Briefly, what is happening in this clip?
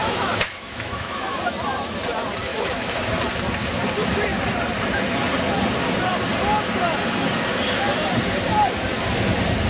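Ocean surf breaking and washing up the beach, with wind rushing on the microphone.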